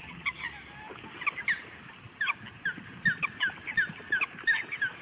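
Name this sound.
coot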